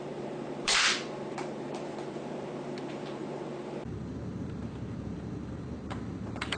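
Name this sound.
airsoft rifle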